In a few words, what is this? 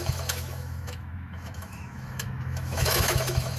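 recoil starter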